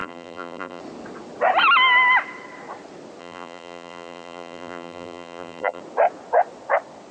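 Coyote calling: a short wavering howl about one and a half seconds in, then four sharp barks in quick succession near the end, with a few fainter yips before.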